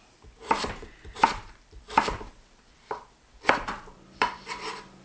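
A chef's knife chopping peeled potatoes on a wooden cutting board. The blade knocks through onto the board about seven times, at an unhurried pace of a little under one cut a second.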